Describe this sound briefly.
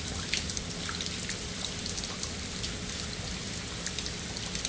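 Steady rain, with many separate drops ticking sharply over an even hiss. A faint low steady hum runs underneath.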